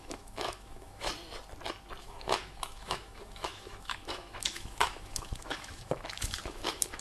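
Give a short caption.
Close-up chewing and crunching of papaya salad and raw vegetables: a steady run of crisp, wet bites and chews.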